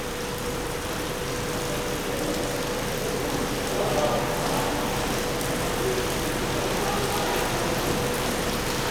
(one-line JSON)
{"title": "Gyumri, Arménie - Gyumri railway station", "date": "2018-09-09 19:00:00", "description": "Into the Gyumri station, rain falling. A train is coming from Erevan and is going to Batumi (Georgia) and after, the Gyumri-Erevan train is leaving. Into the Gyumri station, announcements are loud, and the time is very-very long ! Everything is slow. It's a forbidden sound. The station master went 4 times to see me and was aggressive. At the end, I had to leave.", "latitude": "40.79", "longitude": "43.86", "altitude": "1547", "timezone": "Asia/Yerevan"}